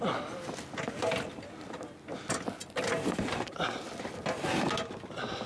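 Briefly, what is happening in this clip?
Irregular knocks, clanks and scrapes of a man climbing an aluminium extension ladder with a large cardboard-boxed rooftop air conditioner: feet on the rungs, the ladder shifting, and the box bumping and rubbing against the side of the van.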